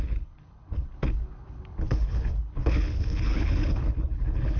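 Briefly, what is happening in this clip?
Toy RC pickup truck's electric drive motor and plastic gearing whining, with its tyres rumbling over a concrete path, heard from a camera mounted on the truck itself.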